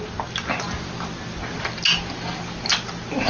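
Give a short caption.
Close-up eating of fried chicken wings: chewing and wet mouth clicks scattered throughout.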